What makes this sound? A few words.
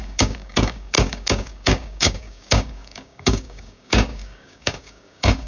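knife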